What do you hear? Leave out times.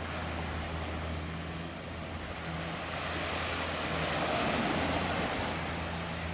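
Steady low engine drone under a constant high-pitched whine and a wash of outdoor noise.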